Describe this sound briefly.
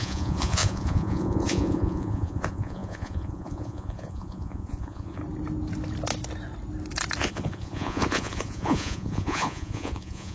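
Rustling with scattered sharp clicks and snaps, about six of them, over a low steady rumble.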